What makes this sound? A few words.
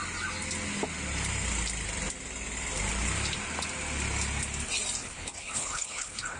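engine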